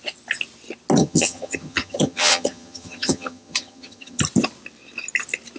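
A person chewing a mouthful of food close to the microphone, a run of irregular short, sharp chewing sounds.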